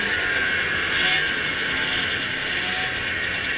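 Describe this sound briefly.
Racing snowmobile engine running hard at speed.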